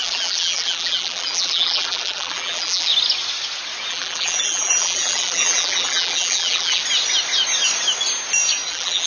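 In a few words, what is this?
chimes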